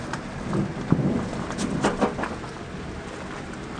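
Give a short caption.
Footsteps crunching on wet gravel over a steady patter of light rain.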